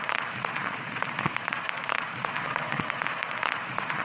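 Old-film-style surface crackle: irregular sharp pops and clicks, several a second, over a steady hiss.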